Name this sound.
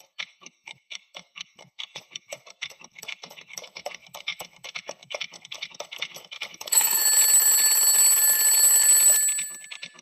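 alarm clock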